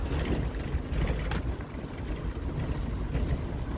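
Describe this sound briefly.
Vehicle driving slowly over a rough, rocky dirt track.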